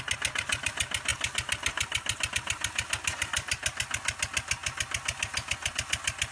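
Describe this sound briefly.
Two-wheel walking tractor's single-cylinder diesel engine running steadily under load while pulling a plough through wet paddy mud, with an even, rapid beat.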